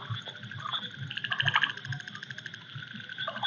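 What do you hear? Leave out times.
Frogs calling in repeated bursts of rapid trills, over irregular splashing and sloshing of shallow water stirred by someone wading and working in it.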